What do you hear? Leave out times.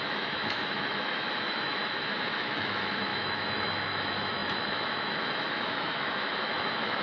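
Small wire butt welding machine humming steadily, with a few sharp metallic clicks from its clamps and lever as wire is set and welded.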